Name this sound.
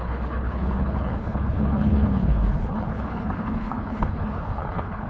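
car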